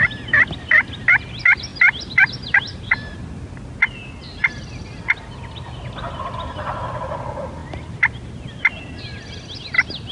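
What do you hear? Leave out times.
Turkey yelping.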